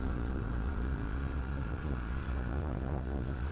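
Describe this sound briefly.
Motorcycle being ridden at about 30 km/h, its engine running steadily under a constant low rumble of wind and road noise.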